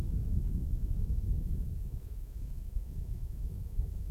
World Listening Day - Wind howling in chimney flue.